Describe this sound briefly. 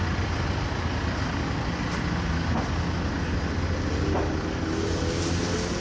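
Steady low rumble of road traffic, with a few faint clicks and knocks.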